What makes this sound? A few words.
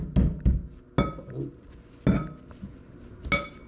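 meat mallet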